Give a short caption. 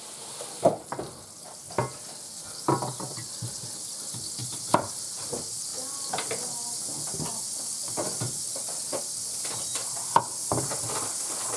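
Minced meat sizzling steadily in a frying pan. Kitchen knocks sound over it.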